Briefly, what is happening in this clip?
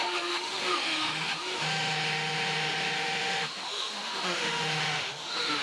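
Cordless oscillating multi-tool with a scraper blade buzzing as it scrapes soft, under-cured epoxy off maple floorboards; its pitch dips and recovers again and again as the blade bites and eases off.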